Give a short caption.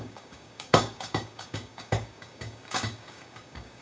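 Clear acrylic stamp block being patted repeatedly onto a black ink pad to ink up the clear stamps.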